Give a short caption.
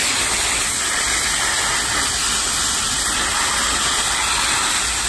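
Garden hose spray nozzle hissing steadily as a fan of water sprays onto plants.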